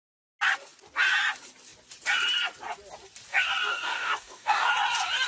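Gorillas screaming while fighting: a series of about five shrill screams, each half a second to a second long, with short gaps between them.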